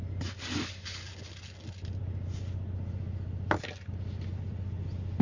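Dry rolled oats poured and scooped with a measuring cup into a plastic mixing bowl, in short rustling pours with scraping. Two sharp knocks stand out, one near the middle and a louder one near the end, over a steady low hum.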